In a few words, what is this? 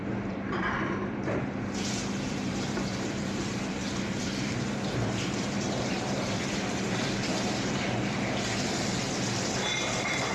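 water tap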